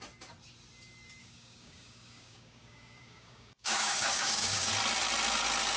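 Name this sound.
car engine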